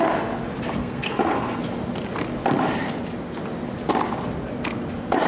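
Tennis rally: rackets striking the ball back and forth, five sharp hits about 1.3 seconds apart.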